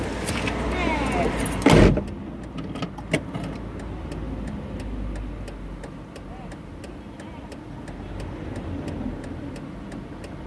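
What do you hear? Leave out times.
Steady low rumble of street traffic and a car engine, heard from inside a stopped car, with a faint even ticking.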